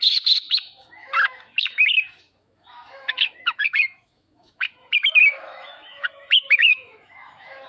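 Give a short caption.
Red-whiskered bulbul singing.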